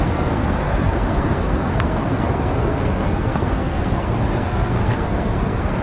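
Steady low background rumble of a city waterfront, with faint light ticks about four times a second through the latter part.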